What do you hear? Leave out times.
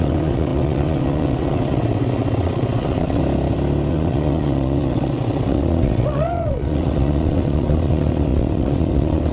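ATV (four-wheeler) engine running steadily under way on a gravel trail, heard from on the machine.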